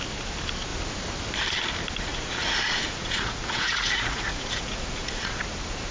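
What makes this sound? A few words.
underwater camera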